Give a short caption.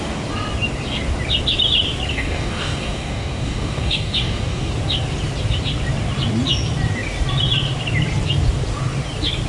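Flamingos honking: short calls repeated irregularly throughout.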